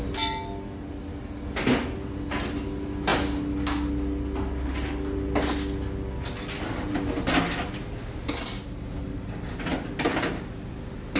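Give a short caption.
A longline being hauled aboard a fishing boat over the rail.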